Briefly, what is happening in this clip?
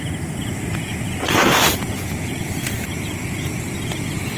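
Waterside outdoor ambience.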